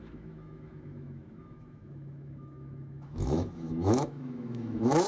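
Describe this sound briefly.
Audi S4 B8's 3.0-litre supercharged V6 through an aftermarket exhaust, revved while standing still.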